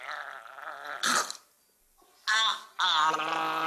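A woman's voice making a gargling, gurgling noise in her throat with her mouth held open, as if taking pretend medicine. Two short, louder vocal sounds come about a second and two and a half seconds in, followed by a long steady held note.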